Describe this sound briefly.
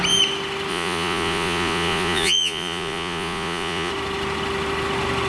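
Diesel engine of a Volvo fire engine running as the truck drives off, with voices in the background.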